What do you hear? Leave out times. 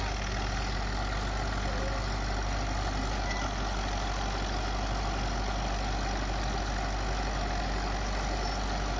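Vintage crawler tractor engine running steadily under load as it pulls a plow through a field.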